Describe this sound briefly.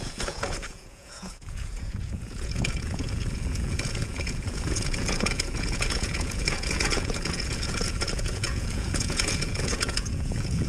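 Mountain bike riding fast down a dirt singletrack: wind buffeting the microphone, tyres on dirt, and frequent rattles and knocks from the bike over bumps.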